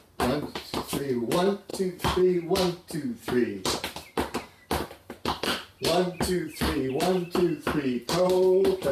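Hard-soled leather shoes tapping and striking a tiled floor in a waltz clog step dance, a quick run of sharp clicks and knocks in waltz rhythm. A man's voice sings the tune along with the steps.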